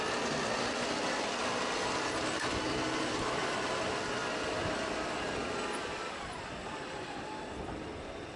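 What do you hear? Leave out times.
Fendt 930 Vario tractor running under load while pulling a six-furrow Lemken reversible plough, its engine and drive tones rising and falling in pitch.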